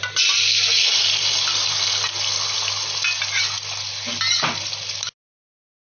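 Beaten eggs frying in hot oil in a steel pan: light crackling of the oil, then a sudden burst of loud sizzling about half a second in as the egg hits the oil, easing slightly, over a steady low hum. The sound cuts off suddenly about five seconds in.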